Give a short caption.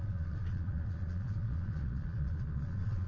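Diesel-electric locomotive engine running steadily under power, heard from the cab, with a strong low drone and the running noise of the train on the rails.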